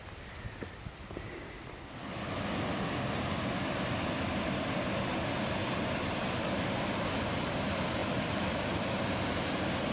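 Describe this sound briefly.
Mountain creek cascading through a rocky gorge.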